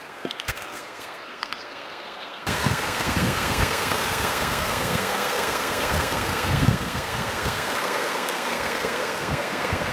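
A few light footsteps and rustles through vegetation. About two and a half seconds in, the sound cuts suddenly to the steady rush of a shallow river running over rocks, with wind buffeting the microphone.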